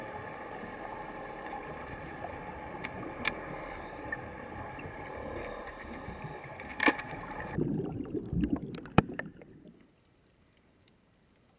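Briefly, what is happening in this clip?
Underwater sound picked up by a camera near the seabed: a steady rushing noise with a faint steady hum.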